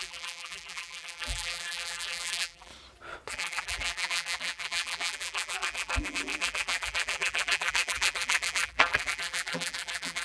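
A carved wooden fish decoy being hand-sanded with 100-grit sandpaper: quick, even back-and-forth rubbing strokes, with a brief pause a little past two seconds in.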